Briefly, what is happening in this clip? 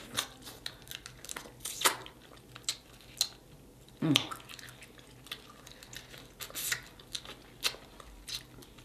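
Snow crab legs and knuckles being cracked and eaten up close: irregular sharp shell cracks and snaps mixed with chewing.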